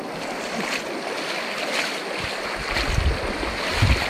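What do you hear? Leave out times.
Rushing stream water, a steady hiss.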